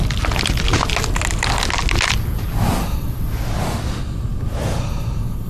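A quick run of sharp crackling, crunching clicks lasting about two and a half seconds, then a few fainter scattered sounds: the unexplained noise in the night.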